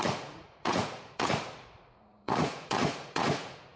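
Glock 34 9mm pistol firing six shots in two strings of three, about half a second apart, with a pause of about a second between the strings. Each shot is a sharp crack with a short echoing tail.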